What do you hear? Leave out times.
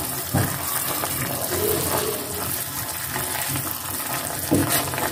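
Wooden spoon stirring flour into vegetables in hot chicken stock in a metal pan: a faint wet bubbling and swishing, with a few soft knocks of the spoon against the pan.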